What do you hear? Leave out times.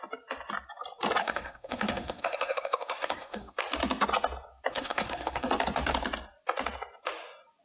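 Typing on a computer keyboard.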